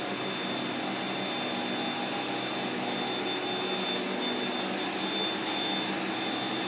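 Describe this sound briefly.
Semiconductor fab equipment running.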